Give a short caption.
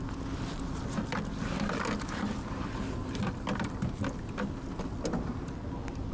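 A steady low hum on a small fishing boat, with irregular knocks, taps and clatter of gear being handled on board.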